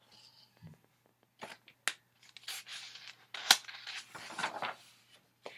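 Paper pages of a paperback picture book rustling and crinkling as they are handled and turned, with a few sharp crackles.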